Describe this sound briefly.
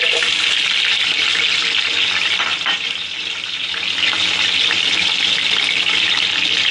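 Hot cooking oil sizzling steadily in a pot, with sliced onions frying in it.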